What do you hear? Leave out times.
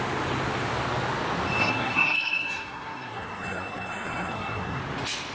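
Steady street traffic: cars and city buses running and passing, with a low engine hum under a constant traffic roar.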